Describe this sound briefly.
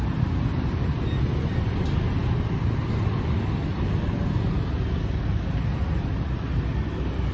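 Shibaura V52 compact tractor's diesel engine running steadily under way.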